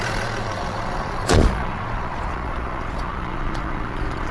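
A car bonnet slammed shut about a second in, a single loud thud, over the steady low hum of the Mercedes-AMG E53's 3.0-litre inline-six engine idling. A lighter knock follows near the end.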